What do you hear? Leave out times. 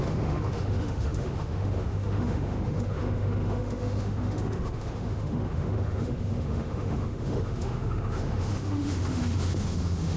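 Volvo B10BLE bus with a ZF automatic gearbox, heard from inside the passenger saloon as it accelerates.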